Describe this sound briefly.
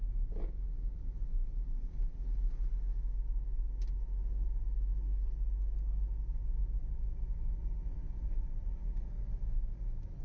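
Steady low rumble of a moving car's engine and tyres on the road, heard from inside the cabin, with a few faint ticks now and then.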